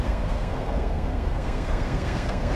Klaipėda, Lithuania, on a pier's stones
5 May 2016